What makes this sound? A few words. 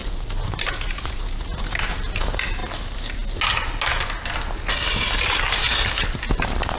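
deer feeding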